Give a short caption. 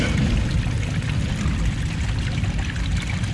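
Grey water from a travel trailer's grey tank pouring through a corrugated sewer hose into a dump station inlet.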